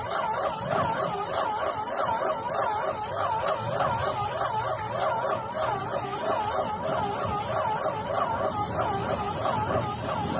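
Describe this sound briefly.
Paint spray gun hissing steadily as coating is sprayed onto a metal roof.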